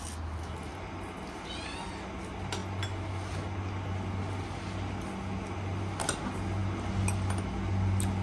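Low steady hum with brief breaks every second or two, growing louder toward the end, with a few light clinks of tea glasses and plates.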